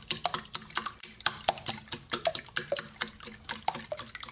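Raw eggs being beaten by hand in a glass bowl: a utensil clicks fast and unevenly against the glass, several strokes a second, with the liquid egg sloshing.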